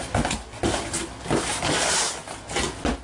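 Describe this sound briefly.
A large cardboard box being opened by hand: cardboard flaps knocked and scraped, and crumpled brown packing paper rustling and crinkling. A run of short knocks and rustles.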